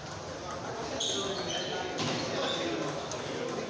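Table tennis balls clicking off bats and tables, a few sharp ball hits with a short bright ping, the loudest about a third and just past halfway through, over people talking in a large echoing hall.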